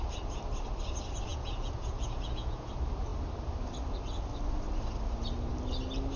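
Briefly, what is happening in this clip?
Small songbirds chirping and twittering in quick high notes over a steady low rumble.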